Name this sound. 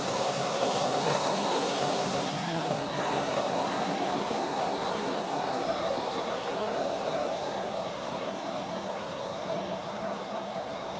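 truck engine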